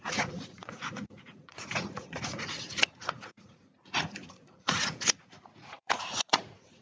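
Paper rustling in irregular bursts as sheets of a bid document are handled, with a few short, sharp crinkles near the end.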